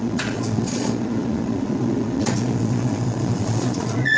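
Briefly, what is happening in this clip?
Rim-clamp tire changer humming in short runs as a stiff 14-ply tire is worked onto the rim, with repeated metal clanks and knocks.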